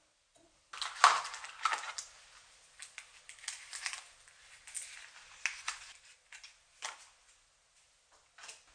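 Hands rummaging through a paper-covered cardboard box of incense, with paper packets and wrappers rustling and crinkling in a run of short, irregular rustles. The loudest rustle comes about a second in.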